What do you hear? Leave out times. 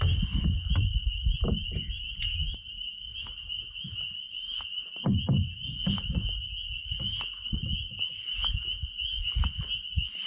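A steady, high-pitched insect trill with no breaks, under scattered low knocks and rumbles.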